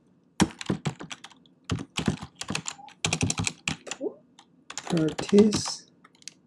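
Typing on a computer keyboard: quick runs of key clicks with short pauses between them, as a shell command is typed out.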